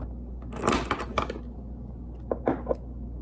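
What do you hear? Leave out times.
Zippered fabric pencil cases being handled: zipper pulls and the rustle and rub of fabric.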